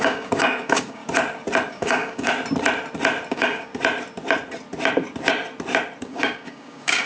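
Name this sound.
knife chopping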